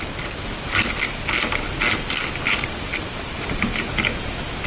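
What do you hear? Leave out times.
Small ratcheting socket driver with a Torx bit clicking in irregular runs of quick, light clicks as screws are turned. The ratchet mechanism is stripped inside and keeps slipping instead of tightening.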